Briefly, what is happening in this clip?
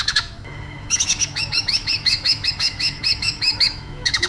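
Cucak ijo (green leafbird) singing loudly in its cage: short separate calls broken up by long, fast rattling runs of repeated notes, the trained 'crecetan gereja' chatter that mimics tree sparrows.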